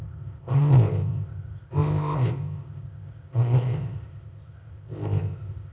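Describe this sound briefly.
Male lion roaring.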